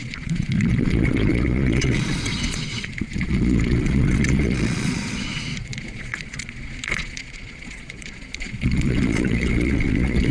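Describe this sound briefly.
A scuba diver breathing through a regulator underwater.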